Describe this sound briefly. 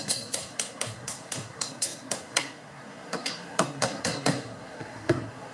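Repeated sharp metal clicks and knocks from handling an air rifle and its mainspring compressor jig.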